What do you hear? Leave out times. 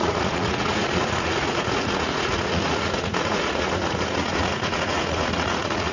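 A long string of firecrackers exploding on the pavement, a loud, dense, unbroken rapid crackle of bangs.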